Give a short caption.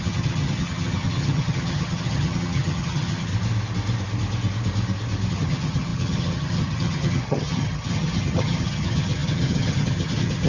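1969 Chevrolet Chevelle SS 396's V8 engine idling with a steady, deep, loud exhaust growl; the pitch holds even, with no revving.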